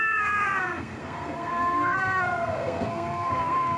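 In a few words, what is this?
kitten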